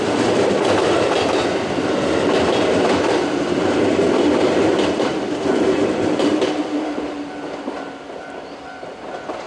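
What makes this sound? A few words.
train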